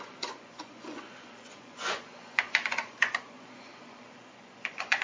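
Keystrokes on an Apple IIe's mechanical keyboard as a DOS 3.3 command is typed, in two quick clusters of clicks about two and a half and four and a half seconds in. A brief rustling scrape comes just before the first cluster.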